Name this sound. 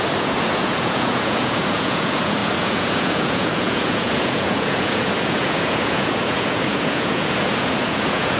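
river rapids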